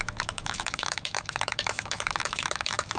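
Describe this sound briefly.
Aerosol spray paint can being shaken hard, the mixing ball inside rattling in many quick, irregular clacks as the paint is mixed before spraying.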